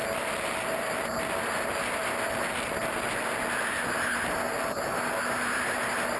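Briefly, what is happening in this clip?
DeadCat quadcopter's electric motors and propellers whirring in flight, loud and steady under a rushing hiss, picked up by the camera riding on the quadcopter.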